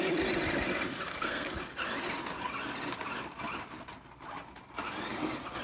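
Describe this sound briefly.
Small electric RC 4x4 truck's motor and gears whining steadily as it drives.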